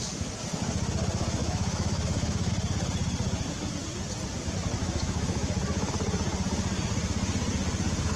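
A small engine running steadily, a low rapid pulsing that comes in about a second in and eases slightly around the middle.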